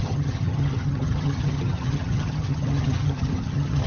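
Motorboat engine idling with a steady low rumble while the boat is cast off from its mooring, warming up at idle before getting under way.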